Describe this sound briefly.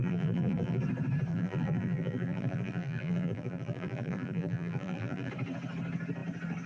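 Helicopter engine and rotor running steadily, heard from inside the cabin as a low drone with rapid beating.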